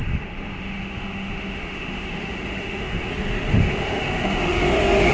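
Freight train hauled by two TRAXX electric locomotives (185 543 and 186 137) approaching, its rumble growing steadily louder, with a steady hum coming in toward the end and a brief knock about three and a half seconds in.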